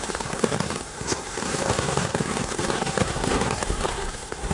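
Small ground firework, a fire-spitter, burning: a jet of sparks sputtering with a steady hiss and dense crackling.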